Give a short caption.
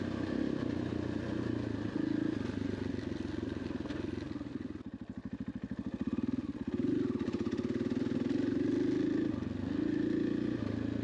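Dirt bike engine running under constantly changing throttle.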